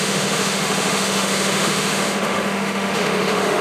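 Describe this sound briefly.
Small tractor engine idling steadily while the hydraulic dump trailer it pulls has its bed tipped up to dump a load of dirt.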